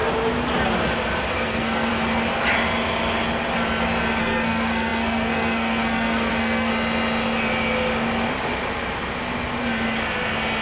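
Volvo EC300 excavator's diesel engine running steadily as it works, with a held hum that eases about eight and a half seconds in. A short knock comes about two and a half seconds in.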